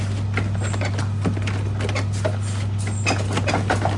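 Porsche Cayman S dashboard being wiggled and pulled by hand to free it, giving scattered light clicks and knocks, a few sharper near the end, over a steady low hum.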